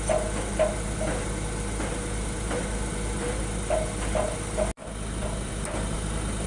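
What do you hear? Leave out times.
Heavy concrete-paving machine's diesel engine running steadily as the machine travels.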